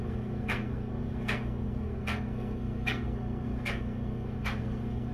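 Soft regular ticking, a little faster than one tick a second, over a steady low hum.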